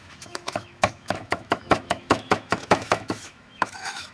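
A cleaver chops rapidly on a thick wooden chopping block, mincing palm sugar and seasoning into a wet chili paste. The even knocks come about five a second from about a second in, with a short pause near the end.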